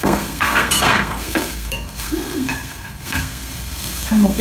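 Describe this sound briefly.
A metal ladle scooping and clinking against a pot of soup as it is served, with bowls, dishes and spoons clinking in between.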